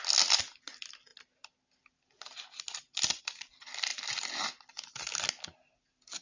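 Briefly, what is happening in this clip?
Scissors cut open a plastic snack bag.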